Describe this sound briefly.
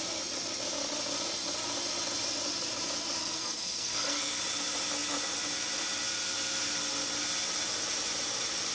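Resaw bandsaw running and ripping a board lengthwise into thin stock, a steady machine noise with the blade cutting through the wood.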